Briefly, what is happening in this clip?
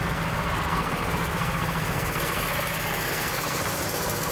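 An engine idling steadily: an even, unchanging low rumble.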